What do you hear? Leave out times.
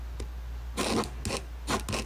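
Ballpoint pen writing on paper: quick scratching strokes and taps in bursts with short pauses between them, over a low steady hum.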